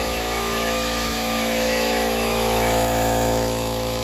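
Central Pneumatic 21-gallon 2.5 HP air compressor running steadily, its pump building tank pressure on freshly replaced reed valves.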